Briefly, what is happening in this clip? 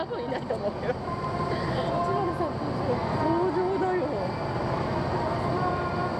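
Chatter of many people in a crowd of onlookers, no single voice standing out, over a steady low rumble.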